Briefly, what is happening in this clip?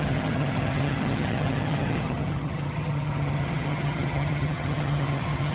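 John Deere 9870 STS combine's diesel engine running loud and steady as the machine moves around the yard.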